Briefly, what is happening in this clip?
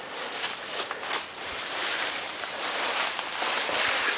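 Rustling and crackling of dry weeds and leaves underfoot, with scattered sharp clicks, as someone walks through brush.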